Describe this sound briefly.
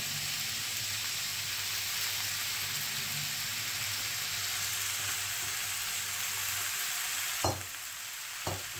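Boiled noodles and vegetables sizzling steadily in a hot wok as they are stir-fried.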